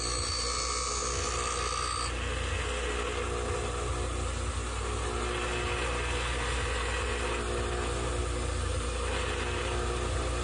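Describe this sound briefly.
Bench grinder motor running with a steady hum.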